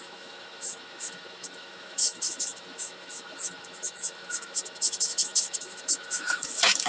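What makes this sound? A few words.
marker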